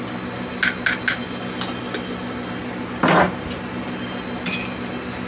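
Light clicks and taps of small hard objects on the painting desk: three quick clicks about half a second in, a short louder scuff a little past the middle, and one more click near the end, over a faint steady hum.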